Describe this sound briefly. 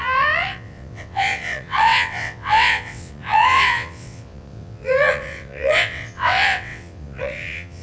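A young woman gasping and moaning in pain through labour contractions.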